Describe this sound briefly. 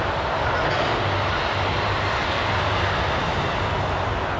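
Great horned owl hooting.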